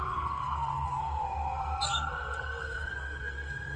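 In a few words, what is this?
siren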